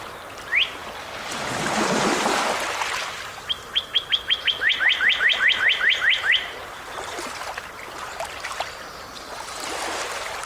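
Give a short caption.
Songbirds singing.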